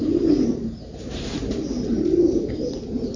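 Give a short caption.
Domestic pigeons cooing: several low, rising-and-falling coos that overlap and repeat, with a few faint high chirps above them.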